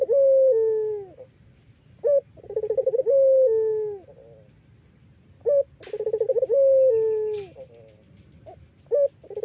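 A puter Irak, a variety of domestic Barbary dove, cooing four times, about every three and a half seconds. Each call is a short note, a fast stuttering run of notes, then a long falling coo.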